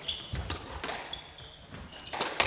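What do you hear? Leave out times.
Squash rally: a squash ball struck hard by rackets and smacking off the court walls, a dozen or so sharp hits at uneven intervals, with shoes squeaking on the court floor.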